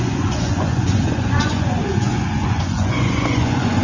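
A steady low hum over a constant outdoor background noise, with no sudden sounds.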